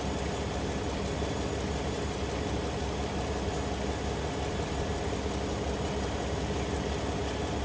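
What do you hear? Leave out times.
Pickup truck engine idling steadily, left running so the transmission additive mixes into the fluid.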